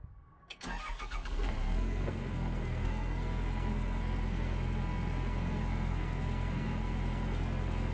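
Komatsu excavator's diesel engine starting about half a second in, picking up briefly, then settling into a steady idle.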